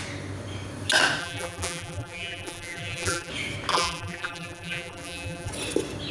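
Several sharp clicks and knocks of kitchen utensils and containers: a measuring cup and plastic tub set down and handled while flour is measured out. Two quick knocks at the very start, a loud one about a second in, and softer ones later.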